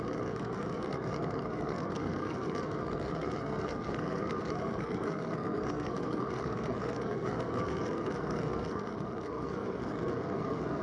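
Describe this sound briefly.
Roland Aircraft Z602 ultralight's piston engine and propeller droning steadily in cruise, heard inside the cockpit.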